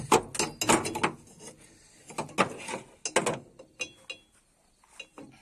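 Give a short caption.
New steel roller feeder chain of a Bharat combine harvester clanking and rattling as it is fed by hand over the feeder house shafts and sprockets and dragged across the steel floor.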